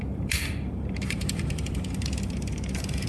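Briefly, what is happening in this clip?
Die-cast toy car's pull-back motor whirring and ratcheting in long runs as the car is wound back over carpet and let go.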